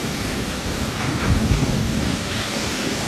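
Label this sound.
wind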